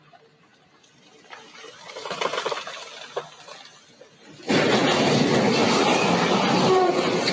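A container freight train rolling past. About halfway through, a sudden loud, continuous crashing roar sets in as a landslide of earth and rock slams into the train's double-stacked containers and knocks them over.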